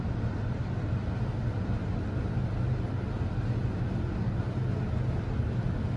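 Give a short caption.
Mitsubishi GPS machine-room elevator car travelling upward, heard from inside the car: a steady low hum and rumble of the ride.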